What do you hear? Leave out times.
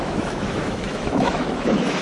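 Choppy river rapids splashing against and over an inflatable stand-up paddleboard, with irregular slaps and splashes of water over a steady rush.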